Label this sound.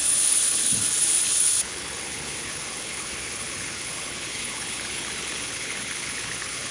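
jet engine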